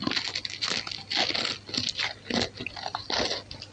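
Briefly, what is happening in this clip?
Bites and chewing of a thin, crisp slice of Roumi-cheese bread.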